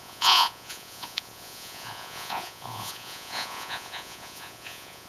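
Baby's short, strained vocal sounds during tummy time: a loud squeal falling in pitch about half a second in, then softer grunts and fussing noises.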